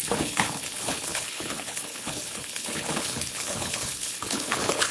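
Vegetables sizzling in oil in a wok while cooked crabs are tipped in, their hard shells knocking and clattering against the pan and each other, with a spatula stirring.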